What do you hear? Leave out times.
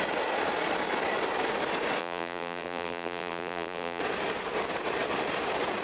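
Freight train cars rolling past at speed: steady noise of steel wheels running on the rails.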